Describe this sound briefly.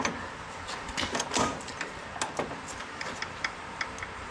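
Scattered metallic knocks and clicks of bolts, nuts and hand tools being handled while the housing is bolted back onto a John Deere TRS 24 snowblower.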